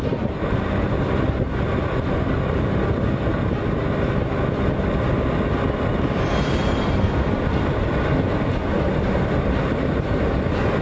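A Honda CBR 125R's small single-cylinder engine running at highway speed under steady, heavy wind and road noise, loud and unbroken throughout.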